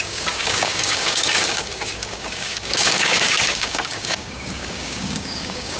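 A freshly cut hazel pole being pulled down through a coppice stool, its leaves and twigs rustling and scraping against the branches in two bursts, the second louder. Faint bird calls near the end.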